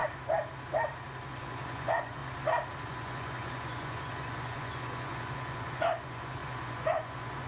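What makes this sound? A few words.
dog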